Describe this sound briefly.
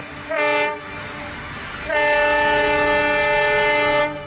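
Locomotive horn sounding as the train approaches.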